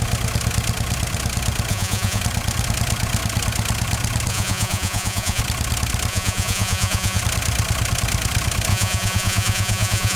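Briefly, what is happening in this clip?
Heavy diesel engines, a red International Harvester tractor and a Poclain wheeled excavator, running with a steady, fast, even clatter.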